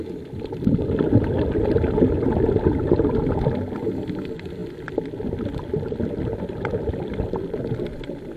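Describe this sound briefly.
Underwater bubbling of a scuba diver's exhaled breath from the regulator.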